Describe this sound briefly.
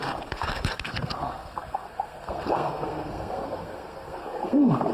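Creek water splashing and sloshing close to the microphone as someone wades through it.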